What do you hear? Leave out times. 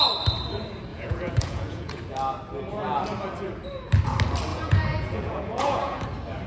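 Indoor volleyball play in a large, echoing gym: the ball is struck and thuds on the hardwood floor, and players' voices call and shout indistinctly. A few brief high squeaks cut through.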